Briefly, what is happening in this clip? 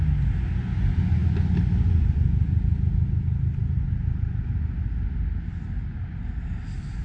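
Road traffic: cars driving past on a city street, engine and tyre noise swelling and fading.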